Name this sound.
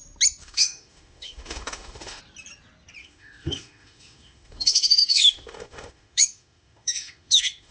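lovebird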